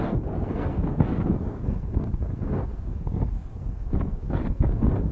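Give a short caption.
Wind buffeting the camera microphone.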